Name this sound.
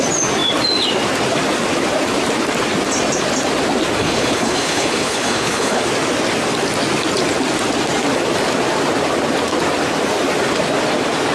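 frying oil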